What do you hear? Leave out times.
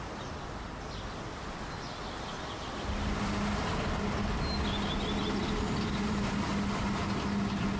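Steady vehicle noise.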